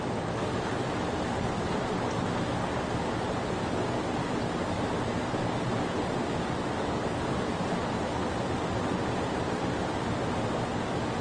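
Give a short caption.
Creek water cascading in whitewater over a low rock ledge: a steady, unbroken rush of falling and churning water.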